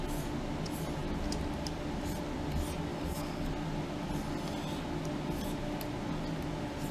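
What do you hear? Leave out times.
Scattered faint clicks and taps from working at a computer with its input device, over a steady low hum.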